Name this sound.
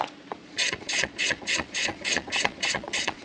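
ratchet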